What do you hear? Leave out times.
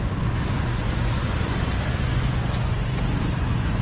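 Scooter and motorbike engines running at a crawl close by, a steady low drone, with people's voices in the background.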